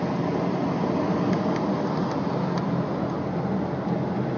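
Steady road noise inside a moving car's cabin: tyres and engine running on the highway, with a few faint ticks.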